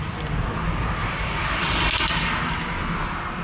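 A torque wrench's ratchet clicking four or five times in quick succession about one and a half seconds in, over a low steady hum, while tightening a connecting-rod cap's ARP bolt at the first, 25 torque step.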